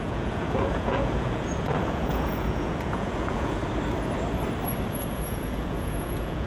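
City street traffic: the steady noise of passing cars, a taxi going by close. The sound fades in at the start, and there is one sharp knock a little over one and a half seconds in.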